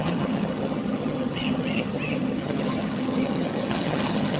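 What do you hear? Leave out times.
A small motor running steadily as the vehicle rides along, an even hum throughout.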